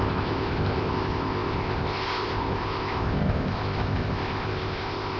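Twin outboard motors running steadily at speed on a planing boat, under a constant rush of wind and churning wake water.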